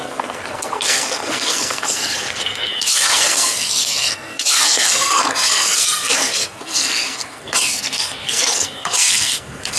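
A metal spatula stirring boiled moong dal in a metal kadai, a series of swishing strokes against the pan, loudest from about two and a half to six seconds in.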